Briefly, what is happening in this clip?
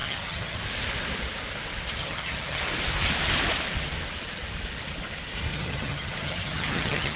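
Ocean surf washing onto a sandy beach.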